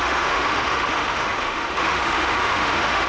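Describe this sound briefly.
Tractor engine running steadily, with a constant whine over a low rumble.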